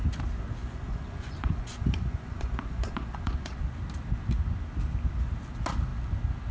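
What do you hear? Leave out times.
Tennis balls bouncing on a hard court, a string of sharp single pops.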